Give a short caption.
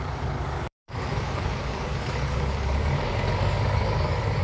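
City buses running at a stop and in passing traffic: a steady low engine rumble.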